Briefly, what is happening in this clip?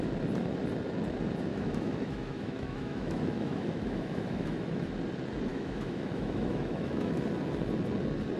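Suzuki Smash 115 underbone motorcycle's single-cylinder four-stroke engine running steadily at high speed, mixed with a loud, even rush of wind and road noise.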